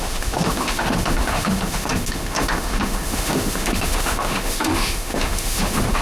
Laâssilat, Maroc - Bidons deau sur une charrette
Le son de l'eau qui va et vient dans un bidon. Cette eau était à l'arrière d'une charrette.
Son enregistré par Kais Ayman et Mohamed.
Sawt dyl lma kimchi w yji f bota dyl lma kbira. Had lbota kant fwahd l araba.
Sawt khdah Kais, Ayman w Mohamed
cercle de Bouskoura, Province Nouaceur إقليم النواصر, Casablanca-Settat ⵜⵉⴳⵎⵉ ⵜⵓⵎⵍⵉⵍⵜ-ⵙⵟⵟⴰⵜ الدار البيضاء-سطات, 7 March 2021, ~13:00